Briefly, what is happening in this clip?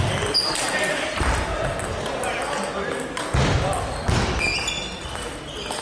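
Table tennis ball clicking off bats and table during play in a large hall, with short high pings at irregular intervals. Indistinct voices run through it.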